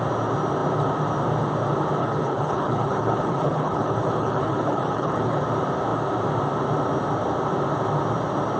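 Steady, unchanging drone of a ship's machinery running while the vessel lies at anchor.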